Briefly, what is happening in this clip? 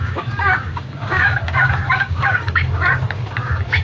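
Flock of domestic turkeys gobbling and clucking, with chickens among them.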